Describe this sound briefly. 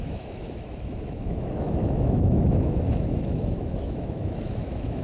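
Water rushing and splashing past a sailing yacht's bow, heard from a camera out on the bowsprit, with wind buffeting the microphone.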